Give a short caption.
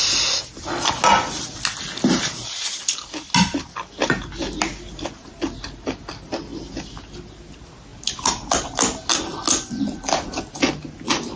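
A person eating rice and chicken curry by hand: chewing and biting, with many short sharp mouth clicks and crunches.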